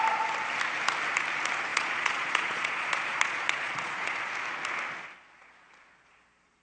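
Audience applauding, a dense patter of clapping with some close, sharp claps standing out. It dies away about five and a half seconds in.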